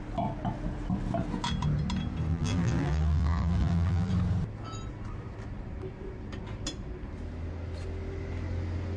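Scattered metal clinks and taps of wheel bolts and tools while a flat tyre is swapped for the spare wheel, with a low rumble in the middle.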